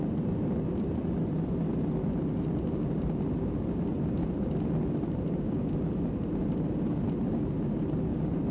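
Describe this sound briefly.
Cabin noise of an Airbus A320-200 at take-off thrust, heard from a window seat over the wing: a steady, loud low rushing noise through the take-off roll and into the climb.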